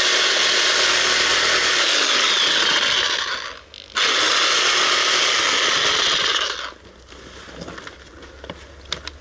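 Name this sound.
reciprocating saw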